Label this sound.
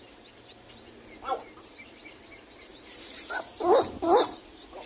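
animal call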